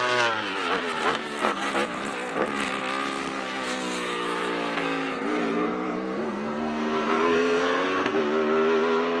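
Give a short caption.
Wolf GB08 Thunder race car's 1,000cc Aprilia RSV4 V4 superbike engine at high revs.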